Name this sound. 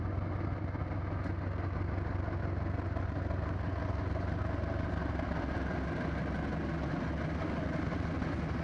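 diesel locomotive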